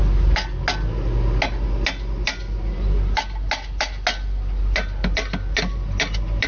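Hand hammer tapping steel on the side bearing cap of a Tata truck differential while the crown wheel and pinion are being fitted: an irregular run of sharp metallic taps, with a few harder blows between about three and a half and four and a half seconds in.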